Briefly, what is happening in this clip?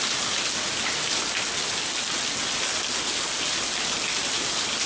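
Heavy rain pouring steadily onto leafy shrubs and a wall, a dense even hiss flecked with the patter of individual drops.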